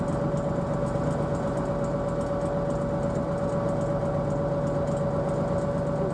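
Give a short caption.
Fishing boat's engine running steadily underway, heard inside the wheelhouse: a constant low drone with a steady high whine over it, never changing in speed.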